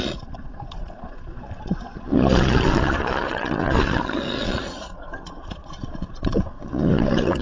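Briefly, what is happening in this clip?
Scuba diver breathing through a regulator underwater: bursts of exhaled bubbles gurgling and hissing.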